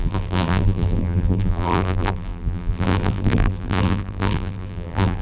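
Strong wind buffeting the microphone with a heavy low rumble, while loose corrugated mobile-home skirting panels clatter and knock again and again, at uneven intervals.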